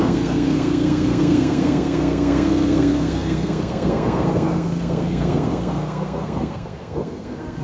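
Motorcycle engine running steadily while riding over a rough, potholed concrete road, with road and wind noise. The engine note eases off about halfway through, and the sound grows quieter near the end.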